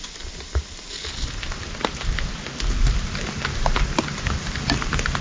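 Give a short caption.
Wood fire crackling in a clay stove's firebox.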